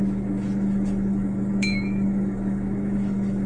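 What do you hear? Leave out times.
A steady low hum, as from a running appliance or fan in the room.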